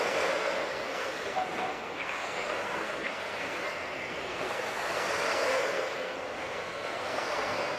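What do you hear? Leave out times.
Tekno EB48 1/8-scale electric RC buggies running laps on a dirt track.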